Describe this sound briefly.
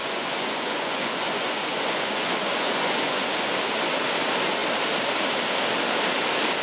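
Niagara's Bridal Veil Falls crashing onto the boulders at its base.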